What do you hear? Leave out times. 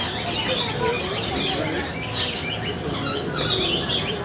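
Many birds chirping at once, a dense chatter of short, overlapping calls.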